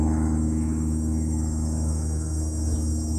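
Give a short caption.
Insects trilling in a steady, high-pitched, finely pulsing chorus over a low steady rumble.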